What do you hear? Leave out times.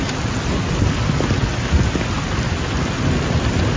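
Heavy rain pouring onto a paved road.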